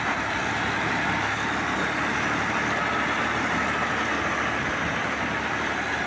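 New Holland farm tractor's diesel engine running steadily as the tractor is driven across a field, heard close up.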